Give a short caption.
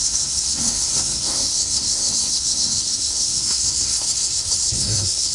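Steady, high-pitched insect chorus with a fast, even pulsing.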